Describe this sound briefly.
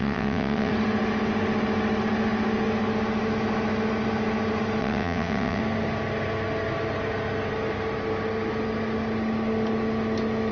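Sherp N amphibious ATV's diesel engine idling steadily at about 1000 rpm under light load.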